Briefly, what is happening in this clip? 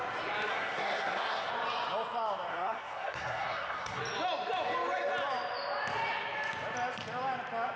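Live sound of a basketball game on a hardwood gym court: the ball being dribbled and bouncing, with a steady layer of players' and spectators' voices echoing in the hall.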